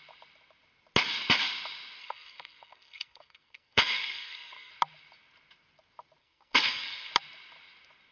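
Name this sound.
rifle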